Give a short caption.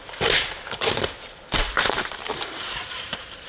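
Footsteps crunching through dry leaf litter and twigs, irregular, with a few sharper snaps.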